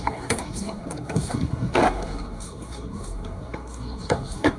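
Hard objects being handled, knocking and clicking against each other. There are a few sharp knocks, the loudest about two seconds in and two quick ones near the end, over a faint steady hum.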